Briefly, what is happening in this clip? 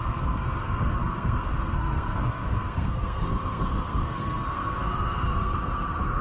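Sur-Ron electric dirt bike riding along: heavy wind rush over the microphone with the electric motor's steady whine on top.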